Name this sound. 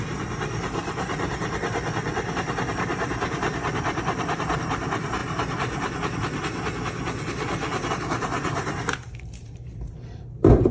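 butane torch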